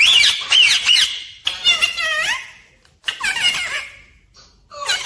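Indian ringneck parakeet calling in about four short bouts of high-pitched chatter, the pitch sliding up and down within each bout.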